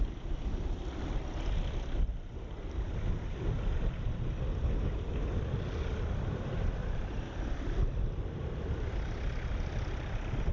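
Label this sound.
airplane engine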